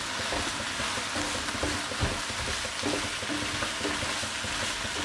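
Sliced mushrooms and onion sizzling steadily in a nonstick frying pan over high heat, stirred with a wooden spatula that scrapes the pan; the high heat keeps the mushrooms searing instead of releasing their water. A short sharp tap sounds just after the start.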